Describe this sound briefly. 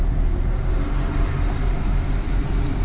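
Diesel engine of a grab lorry heard from inside the cab: idling.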